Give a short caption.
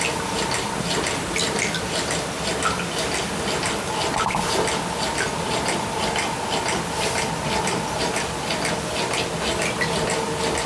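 Quarter-scale Rider-Ericsson hot air pumping engine running slowly and faintly, with soft mechanical ticking and water dripping from its pump spout into the bucket. A few louder clicks stand out.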